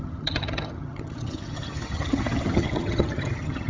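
Water poured from a plastic bottle through a plastic funnel into a plastic bottle of lemon pieces and sugar, running steadily as it fills, after a few light clicks about half a second in.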